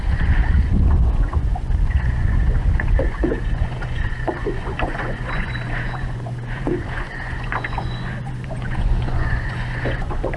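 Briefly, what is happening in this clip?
Small fishing boat under way on a lake.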